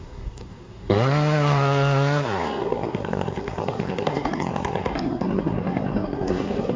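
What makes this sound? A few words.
chainsaw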